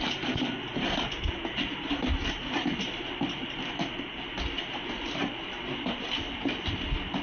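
Thick liquid-soap mixture being stirred by hand in a plastic basin: irregular soft knocks and clicks of the stirring stick against the basin, about one or two a second.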